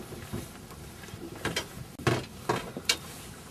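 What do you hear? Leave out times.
Fishing rod and tackle being handled on a boat.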